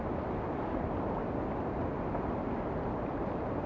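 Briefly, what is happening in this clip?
Steady rush of whitewater churning below a weir, an even roar of moving water with no breaks.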